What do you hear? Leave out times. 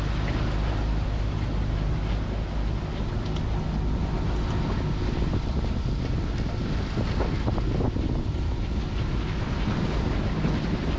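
A steady low engine drone with several steady tones in it, and wind on the microphone.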